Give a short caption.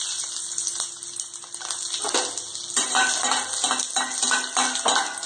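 Tempering: mustard seeds and dried red chillies sizzling and crackling in hot oil in a steel kadai.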